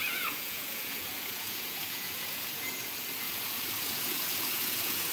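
Water pouring from a row of Muktinath's 108 temple water spouts onto the stone below: a steady rush and splash that grows a little louder near the end.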